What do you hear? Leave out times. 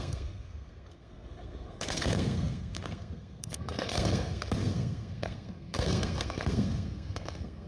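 Fireworks display.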